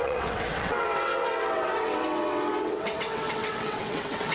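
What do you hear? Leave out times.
Passenger train passing close by at speed. The diesel locomotive's horn sounds a long blast, a short toot.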